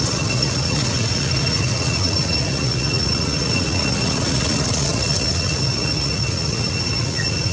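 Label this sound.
ambient noise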